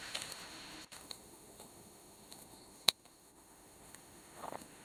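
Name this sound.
outdoor ambience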